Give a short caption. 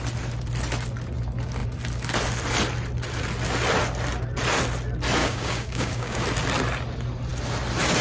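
Thin plastic mattress wrapping crinkling and rustling in irregular bursts as the outer plastic band is peeled away and the rolled mattress is turned back and forth, over a faint steady low hum.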